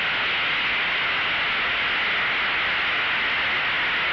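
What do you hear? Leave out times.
Steady, loud rush of airflow over a camera mounted on a flying RC model plane, with the faint even hum of its motor and propeller under the noise.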